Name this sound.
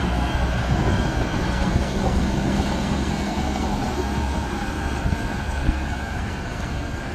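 diesel train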